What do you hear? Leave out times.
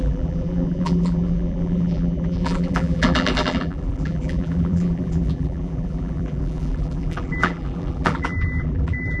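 Siemens Combino C1 tram running, heard from the cab: a steady hum and rumble from the motors and wheels on the rails, with scattered sharp knocks over the track.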